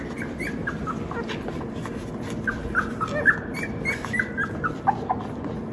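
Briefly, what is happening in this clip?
Two-week-old Australian Labradoodle puppies squeaking and whimpering while nursing.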